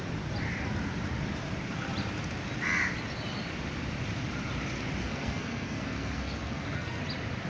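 A crow caws once, loudly and briefly, about three seconds in, over a steady outdoor background hiss, with a fainter call near the start.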